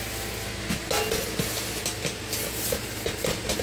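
A few light knocks and clinks of a camera being handled and set down among dishes on a kitchen counter, the sharpest pair about a second in and a small cluster near the end.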